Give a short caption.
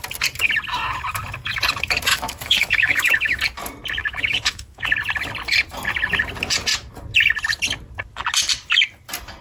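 Pet budgerigar and green-cheeked conure chattering with chirps and squawks, in bursts with short gaps. A few sharp clicks stand out.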